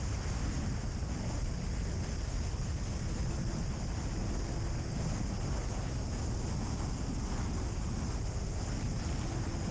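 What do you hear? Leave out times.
Loud, steady rush of airflow buffeting the microphone of a camera mounted on a Duo Discus glider's wing in flight.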